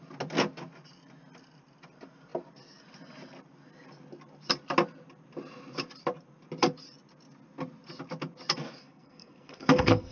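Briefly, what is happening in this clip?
Yellow-handled snips clipping wires and cable ties inside a big-screen TV cabinet.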